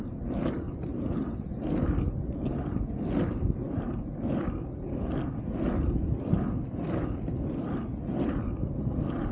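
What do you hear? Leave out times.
Longboard wheels rolling on rough asphalt.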